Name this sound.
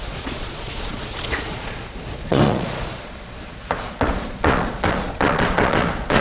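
chalk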